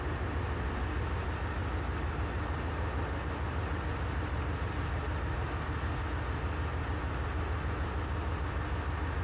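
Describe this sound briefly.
KiHa 187 series diesel railcar's engine idling steadily while the train stands still, a constant low hum.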